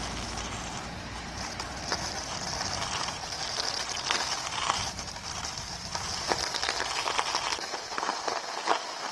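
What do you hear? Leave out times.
Road-bike tyres rolling slowly over an icy, gritty, snow-covered road, with crackling and crunching throughout.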